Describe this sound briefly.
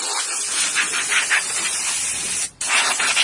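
Compressed air from a workshop compressor's blow gun hissing loudly in long blasts, with four brief breaks, blowing dust off the workbench.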